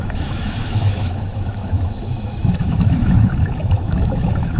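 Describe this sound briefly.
Underwater sound of scuba breathing.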